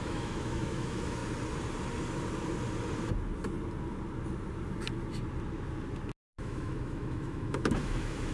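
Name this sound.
sunroof motor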